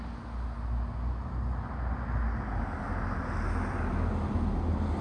Sound effects > Vehicles
Sound of a bus passing by in Hervanta, Tampere. Recorded with a Samsung phone.
vehicle, bus, engine